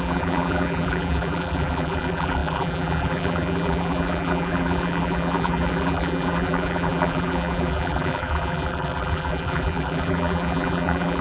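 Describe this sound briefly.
Aircraft cabin noise in flight.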